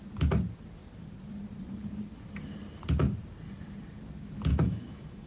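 Nest Learning Thermostat's display being pressed in to select menu options: three short clicks a couple of seconds apart.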